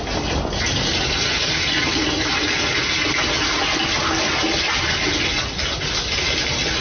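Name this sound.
liquid pouring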